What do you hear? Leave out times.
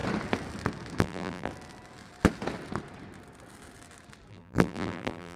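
New Year fireworks and firecrackers going off around the crowd: about ten sharp bangs, irregularly spaced.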